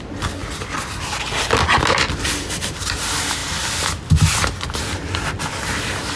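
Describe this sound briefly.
Paper being handled and torn by hand: irregular bursts of rustling and tearing of thin paper and embossed paper, with softer rubbing and sliding of sheets between them.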